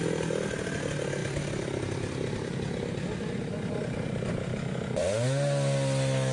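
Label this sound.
chainsaw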